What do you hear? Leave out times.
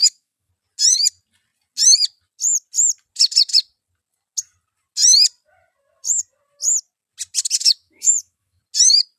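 Male olive-backed sunbird calling.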